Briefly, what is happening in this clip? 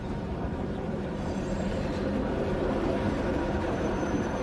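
Vintage wooden-bodied passenger train of the Sóller railway running along the track: steady rumble and clatter of wheels on rails, with thin high wheel squeals at times.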